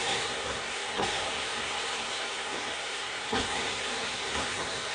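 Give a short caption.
Tongs clank against a metal basin with a short ring.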